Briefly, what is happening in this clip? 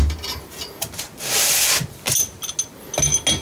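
Metal clutch parts being handled: a Fiat 126 pressure plate shifted on its flywheel.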